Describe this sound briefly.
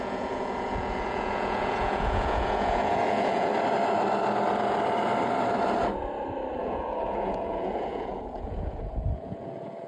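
A 3D-printed 1/8-scale RC Land Rover Discovery 5 model driving through snow, its motor and drivetrain whirring and growing louder as it comes close.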